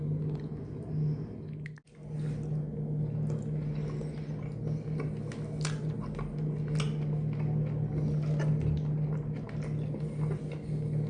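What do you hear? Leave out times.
A metal fork clinking and scraping on a china plate and a man chewing food, in scattered small clicks over a steady low hum.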